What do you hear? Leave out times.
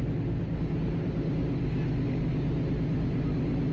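Boat engine running steadily and loudly while under way.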